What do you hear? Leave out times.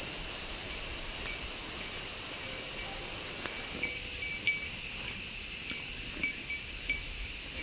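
Cicadas droning in a steady, high-pitched, continuous buzz.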